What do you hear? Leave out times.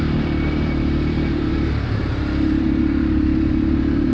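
CFmoto CForce 450L ATV's single-cylinder engine running while under way, its pitch shifting a few times with the throttle.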